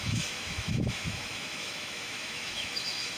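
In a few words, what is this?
weaver bird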